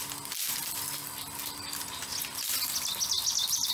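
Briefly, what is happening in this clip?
Pineapple leaves being torn off the plant by gloved hands.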